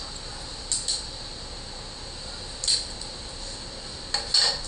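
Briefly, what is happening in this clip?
Paper template sheets and a small roll of clear tape being handled on a table: a handful of short rustles and clicks.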